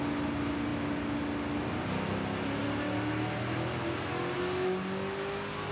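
Chevy Silverado's stock 4.8-litre LS V8 at wide-open throttle on a chassis dyno, running the factory ignition map with factory knock control. It holds steady for about two seconds, then rises steadily in pitch as it revs toward 6,000 rpm, and drops off right at the end as the pull finishes.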